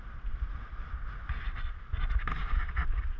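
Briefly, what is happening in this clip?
Mountain bike riding fast downhill, heard through a GoPro Hero 3's microphone.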